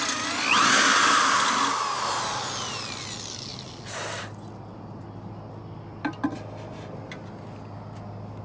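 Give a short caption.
Corded DeWalt electric drill boring 13/64-inch holes.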